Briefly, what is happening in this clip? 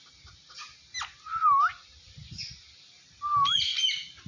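Indian ringneck parakeets calling.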